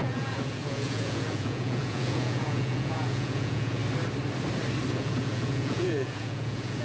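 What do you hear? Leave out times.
Boat engine running steadily under way, a constant low drone heard from inside the wheelhouse, with the rush of wind and water along the hull.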